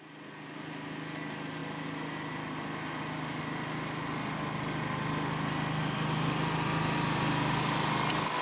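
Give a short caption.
Ride-on lawn mower engine running steadily.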